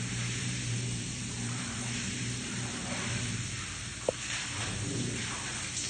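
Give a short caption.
Shower water spraying and splashing onto a tiled floor, with uneven splashes over a steady low hum.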